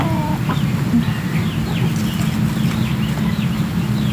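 A chicken clucking once, briefly, just after the start, with faint high chirps that fall in pitch repeating throughout, over a steady low hum.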